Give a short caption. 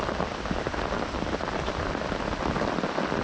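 Heavy rain falling on an umbrella held overhead and on the wet path and vegetation around, a dense, continuous patter of drops.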